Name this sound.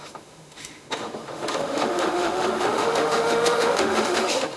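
sewing machine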